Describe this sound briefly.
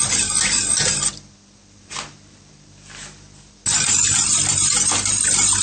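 Wire whisk stirring milk in a stainless steel saucepan, its wires scraping and clinking against the pan as coffee and sugar are whisked in. It comes in two spells.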